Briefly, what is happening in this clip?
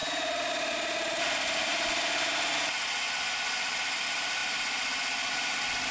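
Cordless drill driving a hole saw through the 6-inch well casing, cutting the 2-inch hole for a pitless adapter.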